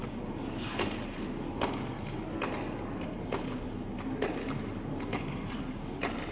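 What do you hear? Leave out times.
A run of sharp knocks and thumps over hall noise.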